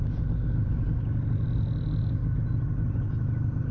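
Outboard motor of a river pirogue running at a steady speed: a low, even hum.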